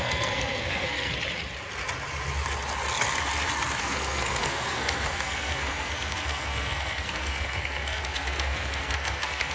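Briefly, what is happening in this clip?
HO scale model freight train, Kato diesel locomotives pulling boxcars, running steadily around the track: wheels rolling on the rails and the locomotive motors running.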